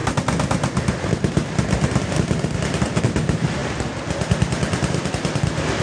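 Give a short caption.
Many machine guns firing at once along a firing line: overlapping full-auto bursts that run together into one continuous racket with no pause.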